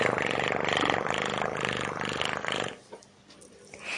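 A domestic cat purring, a fast rattling pulse that swells and eases about three times a second and stops about three seconds in.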